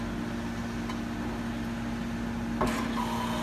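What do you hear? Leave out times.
Hydraulic metal-shavings baler running: a steady hydraulic pump hum whose tone shifts as the control valves are worked and the rams move under load. Several sharp metal clunks.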